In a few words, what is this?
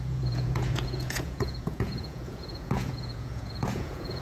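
knocks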